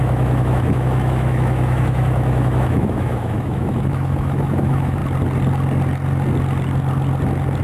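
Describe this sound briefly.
Hawker Hurricane's Merlin V12 piston engine running steadily on the ground, propeller turning.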